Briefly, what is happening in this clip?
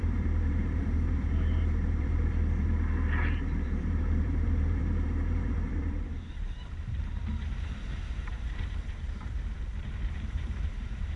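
Sailing yacht's inboard diesel engine running with a steady low hum while motoring.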